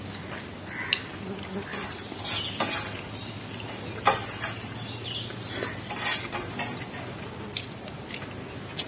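Fingers mixing rice and curry on a steel plate, with faint scattered wet clicks and scrapes, and mouthfuls being eaten by hand.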